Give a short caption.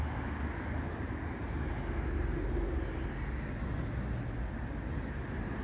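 Road traffic passing on a multi-lane city avenue.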